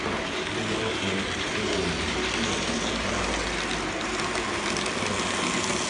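Model electric locomotive hauling freight wagons running along the track toward the microphone, with a steady running noise that grows a little louder as it passes close. In the second half a faint motor whine and fine ticking of the wheels over the rails come through.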